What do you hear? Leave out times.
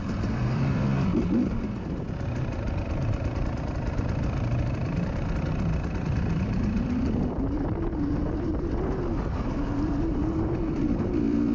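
Motorcycle engine running under way, its pitch rising and falling again and again as it revs up and eases off, over a steady rushing noise.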